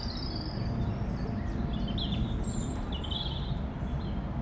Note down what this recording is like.
This lovely bit of land by the river will be turned into the East Reading Mass Rapid Transit (MRT) scheme. Sony M10 Rode VideoMicProX